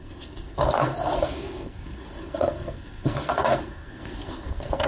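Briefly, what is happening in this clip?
Long flat steel shashlik skewers clinking and clattering against each other and knocking on a wooden stand as they are handled and laid into its notches, in several separate bursts.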